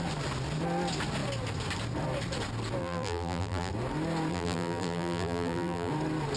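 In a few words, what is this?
race car engine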